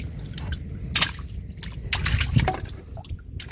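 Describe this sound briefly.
Water trickling, dripping and splashing, with scattered small knocks.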